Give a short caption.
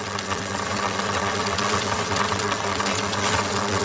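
Myford lathe running steadily with a constant motor and belt-drive hum, while a tailstock drill bores the tapping-size hole in a soft steel MT2 arbor.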